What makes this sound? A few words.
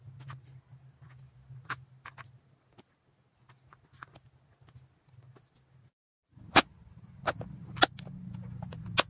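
drill pen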